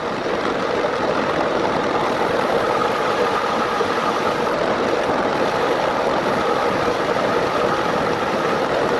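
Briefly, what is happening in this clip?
Metal lathe running steadily while a grooving tool cuts a groove into the spinning metal shaft: a continuous machining noise with a faint steady whine.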